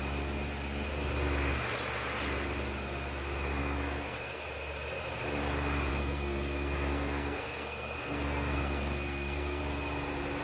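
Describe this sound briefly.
Dyson Ball Multifloor upright vacuum running on carpet.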